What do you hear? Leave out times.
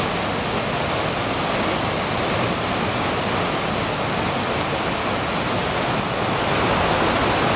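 River water rushing down a cascade over smooth granite slabs.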